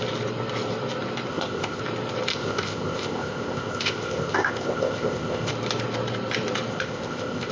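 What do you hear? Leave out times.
Aluminium foil crinkling and crackling in the fingers as it is pinched and folded, in scattered small clicks.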